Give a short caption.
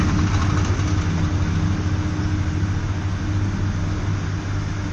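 Large truck engine running steadily at idle close by.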